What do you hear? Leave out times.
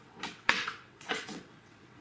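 Handling noise: irregular clicks, knocks and rustling as a subwoofer voice coil is set down on a hard floor among its packaging and other items are moved about.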